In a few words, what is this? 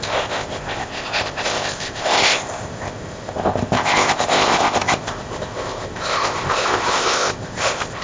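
paper rustling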